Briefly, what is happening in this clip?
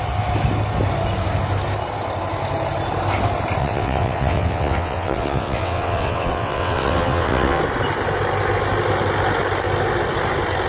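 Diesel engines of a Mahindra 475 DI and a John Deere 5045D tractor running steadily under load while pulling cultivators.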